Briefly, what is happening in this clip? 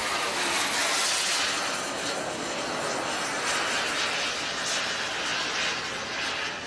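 Radio-controlled Feibao Mirage model jet flying past.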